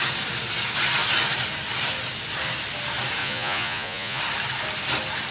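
High-pressure water jet from a pressure washer's spray wand blasting into a top-loading washing machine's plastic tub and the dirty water pooled in it: a steady loud hiss over a low motor hum. It cuts off suddenly near the end.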